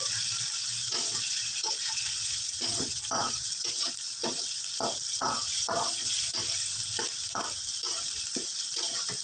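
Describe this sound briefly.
Chopped shallots, garlic and ginger sizzling in hot oil in a wok.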